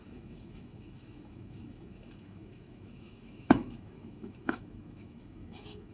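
Hands working floured bread dough in a steel bowl, a faint rustling, with two sharp knocks about a second apart, the first louder, as dough balls are set down on a steel tray.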